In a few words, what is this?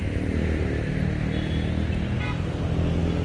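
vehicle horn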